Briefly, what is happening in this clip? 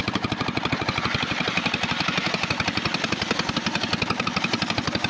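A homemade table-mounted circular saw ripping an old trembesi (rain tree) log lengthwise.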